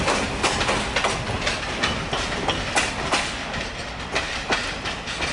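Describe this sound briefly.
Freight train of boxcars and gondolas rolling past, a steady rumble with dense rapid clicking of steel wheels over the track.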